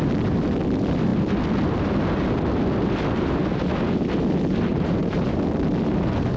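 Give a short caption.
Suzuki GSX1300R Hayabusa (first generation, inline-four) at motorway speed: steady wind rush over the microphone with the engine and road noise running underneath.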